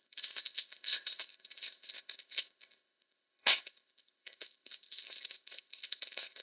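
Foil trading-card pack wrapper crinkling and tearing as it is opened, with one sharp snap about halfway through that is the loudest sound.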